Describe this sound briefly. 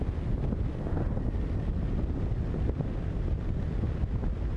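Wind buffeting the microphone of a camera on a moving bike: a steady low rumbling rush.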